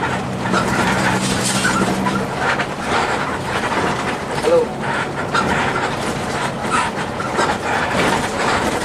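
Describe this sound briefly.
Inside the cabin of a moving Mercedes-Benz 1521 intercity bus: the engine runs steadily under road noise, with frequent short rattles and knocks from the cabin.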